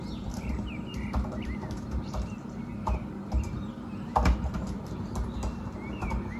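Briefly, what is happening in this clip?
Typing on a Mac laptop keyboard: irregular soft key clicks.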